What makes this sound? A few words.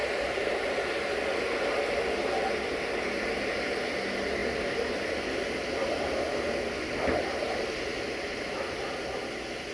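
diesel locomotive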